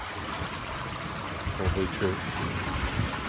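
Steady trickle of running water.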